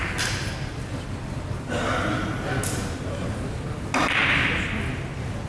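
Hushed hall ambience with low murmur, and one sharp knock about four seconds in that rings out and fades over about a second.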